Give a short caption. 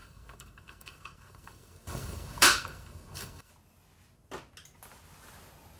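Plastic body cowl panels of a Honda PCX 125 scooter being handled and clipped into place: scattered clicks, snaps and knocks of hard plastic.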